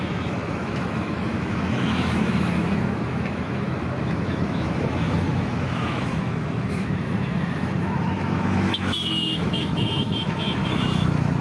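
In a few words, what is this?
road traffic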